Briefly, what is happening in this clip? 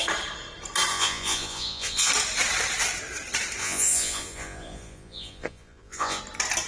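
Hands fitting a blade to a ceiling fan's motor: small metal head bolts and a screwdriver clinking and tapping, with rustling of the plastic sheet under the fan.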